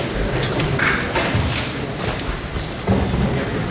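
Crowded hearing-room bustle: scattered footsteps, knocks and paper handling over a low murmur of voices as people stand and move about.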